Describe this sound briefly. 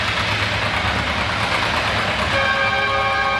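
John Deere A two-cylinder tractor engine running hard under load while pulling a weight-transfer sled, a steady low throbbing rumble.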